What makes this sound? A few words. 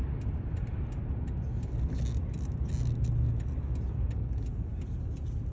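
car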